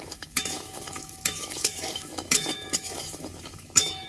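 A flat metal spatula scrapes and knocks against a metal kadai about six times, the pan ringing briefly after several strokes, as bori (sun-dried lentil dumplings) are stirred while frying in a little oil. A light sizzle of frying runs underneath.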